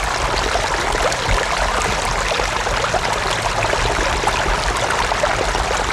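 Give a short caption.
River water flowing steadily, an even rushing sound.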